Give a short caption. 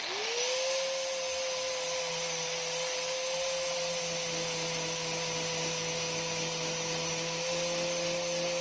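Angle grinder with a wire wheel switched on, spinning up and running at a steady high whine with rough scraping and rattling as it scours the rusty hatchet head.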